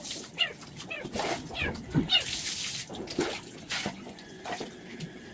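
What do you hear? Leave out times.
A cat meowing several times in protest while being bathed, with water splashing as it is poured over it.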